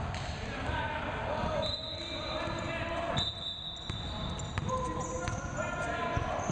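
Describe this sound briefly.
Basketball bouncing on a hardwood gym floor during play, with scattered sharp impacts and players' voices echoing around the hall.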